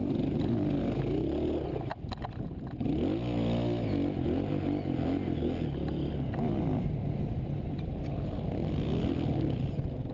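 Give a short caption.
Enduro dirt-bike engine ridden hard over a rough trail, revving up and down with the throttle and gear changes.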